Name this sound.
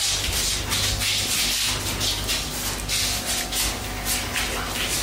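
footsteps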